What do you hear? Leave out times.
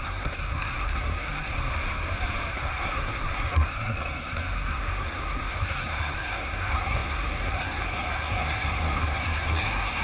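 Motorcycle engine running steadily while riding over a dirt track, with wind on the microphone.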